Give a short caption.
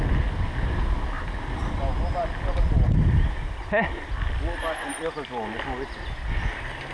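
Wind buffeting the microphone of a camera on a moving mountain bike.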